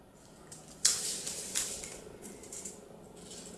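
Scratchy strokes of a permanent marker drawing on folded origami paper. They start sharply about a second in and fade near the end.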